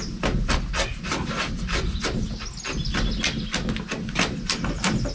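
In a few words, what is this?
knocking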